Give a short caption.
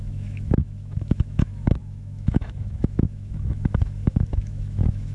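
Muffled underwater sound picked up by a submerged action camera.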